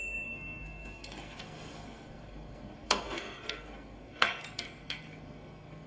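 A spoon strikes a bowl with a clear ringing clink that fades over about a second and a half, followed a few seconds later by four sharp clatters of spoon and bowl.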